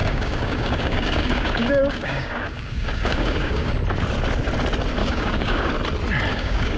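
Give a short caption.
Wind buffeting the microphone and mountain bike tyres rolling over a dry dirt trail, a steady loud rush of noise.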